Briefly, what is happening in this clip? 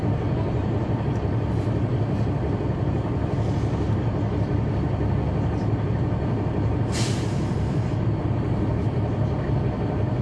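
Cabin sound at the rear of a 2004 Neoplan AN459 articulated bus, its Caterpillar C9 diesel engine running with a steady drone.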